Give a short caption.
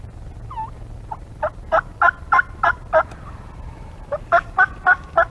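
Turkey yelping.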